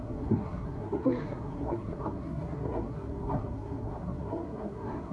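Steady low wind rumble on the microphone with faint, irregular slaps of water against a boat's hull.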